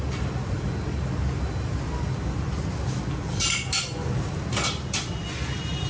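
Stainless steel bowls and a steel jug clinking a few times as milk is scooped and bowls are handled, over a steady low hum.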